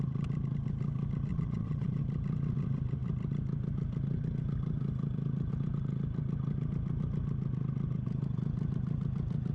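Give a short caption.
Outboard motor of a tiller-steered boat running steadily at low trolling speed, an even engine hum with no change in pace.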